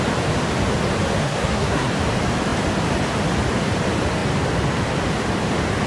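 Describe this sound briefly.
Narmada River gushing over rocks in white-water rapids: a steady, even rush of water.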